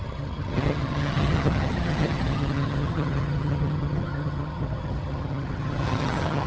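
Car driving: a steady low engine and road rumble with wind noise on the microphone, getting louder about half a second in.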